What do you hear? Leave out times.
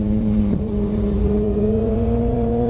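Tuned Kawasaki ZX-10R's inline-four engine at racing speed, its note climbing and falling as the rider works the throttle, brakes and shifts gears, with steady wind rush.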